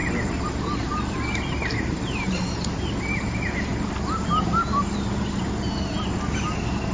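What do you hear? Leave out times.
Forest birds calling: many short chirps and whistled notes scattered throughout, over a steady low background noise.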